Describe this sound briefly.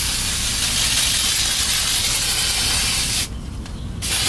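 Aerosol can of brake cleaner hissing as it is sprayed onto a brake caliper: long sprays with a brief break.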